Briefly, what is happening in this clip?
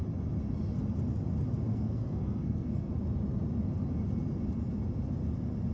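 Steady low rumble inside the cabin of an Embraer ERJ-145 on its descent: airflow noise and the jet engines heard from a window seat, running evenly.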